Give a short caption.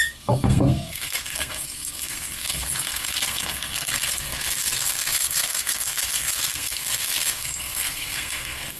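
Cooking noises at a gas stove. A seasoning packet is shaken out over an aluminium pot, with a few sharp knocks.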